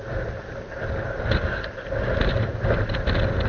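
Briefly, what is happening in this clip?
Wind gusting on the microphone in uneven low rumbles over a steady hum.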